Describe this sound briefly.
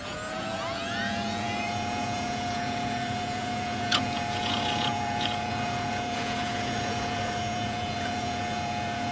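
A Windows system sound put through a 'G Major' effect chain: it starts suddenly.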